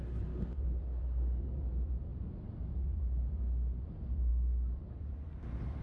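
City street noise: a steady low rumble of traffic.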